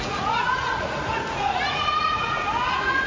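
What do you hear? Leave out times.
Crowd of spectators in a swimming arena chanting, several voices holding long notes that overlap and glide gently in pitch over a steady crowd noise.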